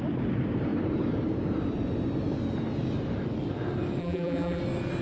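Electric motor and propeller of a small foamboard RC bush plane in flight: a steady whine and drone whose pitch slowly shifts as the plane passes.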